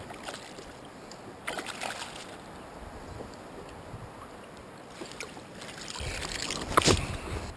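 Light water splashing and handling noises as a hooked pollock is drawn alongside a kayak and lifted out of the sea, with the loudest burst about six and a half seconds in.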